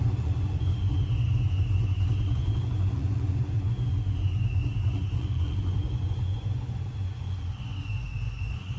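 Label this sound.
car engine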